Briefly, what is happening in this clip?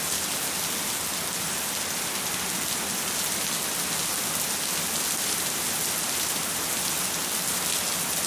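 Steady rain falling: an even, unbroken hiss, with occasional sharper ticks of single drops.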